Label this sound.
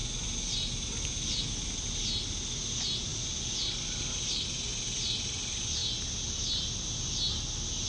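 insect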